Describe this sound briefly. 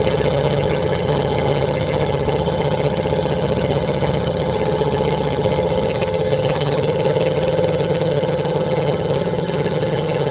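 Engine of a motorised outrigger fishing boat (banca) running steadily at an even speed.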